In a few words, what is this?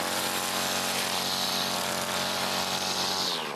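string trimmer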